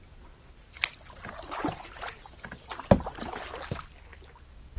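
Kayak paddle strokes dipping and splashing through shallow water along reeds, in an irregular run of strokes, with one sharp knock about three seconds in.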